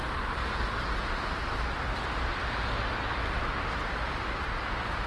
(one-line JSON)
{"title": "Grasweg, Kiel, Deutschland - Binaural soundwalk Kiel, Germany", "date": "2021-04-06 16:10:00", "description": "Binaural soundwalk in Kiel, Germany, 2021-04-06, pushing my bicycle from Grasweg to Gutenbergstraße, turned right to Eckernförder Straße, turned right following Eckernförder Straße for 1.7 km ending in an underground parking. Mostly traffic noise, @05:30 a very short and light hailstorm, occasionally slight wind rumble (despite wind protection), pedestrians and cyclists, birds (gull, black bird). Zoom H6 recorder, OKM II Klassik microphone with A3 power adapter and wind shield earmuffs.", "latitude": "54.33", "longitude": "10.12", "altitude": "31", "timezone": "Europe/Berlin"}